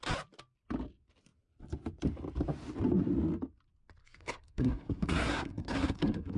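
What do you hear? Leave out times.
Irregular packing noises: items handled and set into a shipping box, with knocks, scrapes and rustling coming in separate bursts.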